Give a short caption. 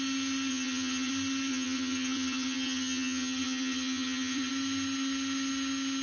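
Mixer grinder's bare universal motor.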